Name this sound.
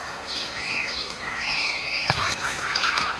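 bird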